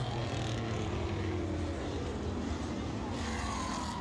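A pack of racing pickup trucks' engines running hard at full throttle just after the green-flag start, several engine notes falling in pitch as trucks pass by.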